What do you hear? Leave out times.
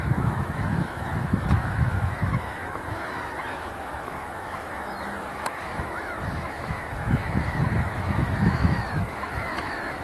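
A distant flock of geese calling, a continuous chatter of overlapping honks, with gusts of wind rumbling on the microphone at times.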